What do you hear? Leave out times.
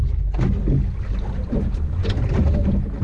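Wind buffeting the microphone of a camera mounted on a small Optimist sailing dinghy under way, a gusty rumble that comes and goes, over water rushing and slapping along the hull.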